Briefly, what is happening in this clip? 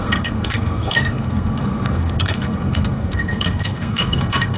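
Small metal clicks and clinks, scattered and irregular, of a wrench and throttle cable fittings being handled at a Kawasaki KLR650 carburetor while the cables are refitted.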